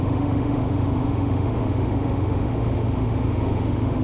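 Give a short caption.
Motorcycle engine running steadily at an even cruising pace, with wind and road noise.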